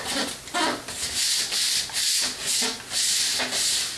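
Paper glued down with Mod Podge being rubbed flat onto foam core board to push out air bubbles: a series of dry swishing strokes, a little more than one a second, with a sharp click near the end.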